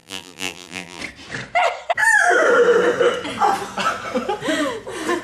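A man making silly mouth noises: a quick run of clicks and pops, then from about two seconds in a string of short yelping, rising-and-falling vocal sounds mixed with laughter.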